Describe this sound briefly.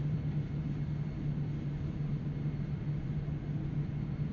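Cabin sound of a Boeing 787-9 taxiing at low thrust: a steady low engine hum over an even hiss, from its Rolls-Royce Trent 1000 engines.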